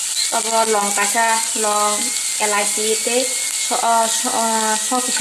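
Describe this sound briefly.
Sliced onions and green chillies sizzling in hot oil in a non-stick kadai.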